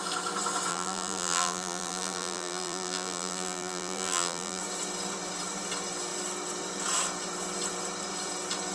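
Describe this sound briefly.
Homemade belt-driven metal band saw running without cutting: a steady mechanical hum and whirr from the spinning band wheels and blade.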